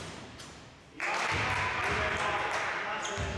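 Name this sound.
basketball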